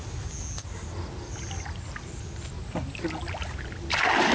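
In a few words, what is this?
water splashing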